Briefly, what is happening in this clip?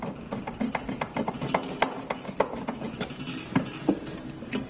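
A hand screwdriver driving a screw back into the metal lid of a 3D sublimation vacuum heat press: a quick, irregular run of small clicks and ticks over a low steady hum.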